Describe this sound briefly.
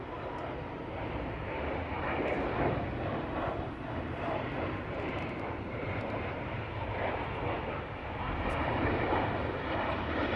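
Jet noise from the US Navy Blue Angels' F/A-18 Hornets flying overhead.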